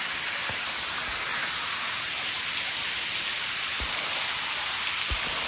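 Thin waterfall of Cattail Falls spattering down a rock face into a pool, a steady hiss of falling and splashing water. Two soft low bumps come around the middle.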